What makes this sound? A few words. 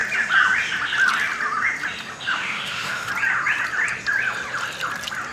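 birds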